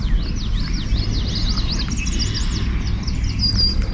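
Songbirds singing: a fast run of short down-slurred notes, then higher notes and a brief steady whistle near the end, over a steady low rumble.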